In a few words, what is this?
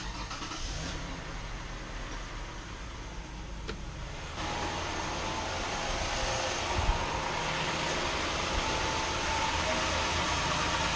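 car engine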